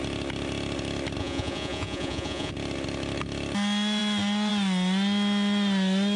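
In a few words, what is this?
chainsaw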